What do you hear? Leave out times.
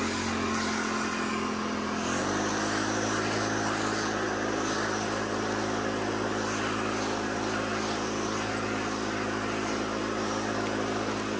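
Petrol lawn mower engine running steadily at working speed. Its pitch dips briefly a few times as it takes load.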